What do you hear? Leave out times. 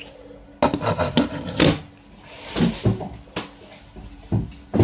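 Handling noise of a phone held close to the microphone.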